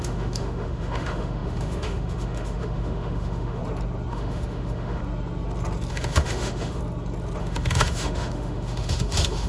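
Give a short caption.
Knife cutting onions on a cutting board.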